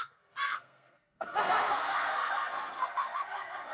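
Two short high-pitched calls, then, about one and a half seconds in, a dense burst of many people laughing and snickering that starts abruptly and slowly tails off, like a dubbed-in laugh track.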